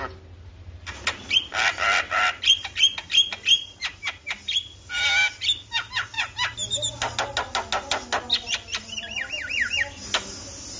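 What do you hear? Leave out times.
Javan myna singing: long runs of rapid, repeated chattering notes broken by short whistles.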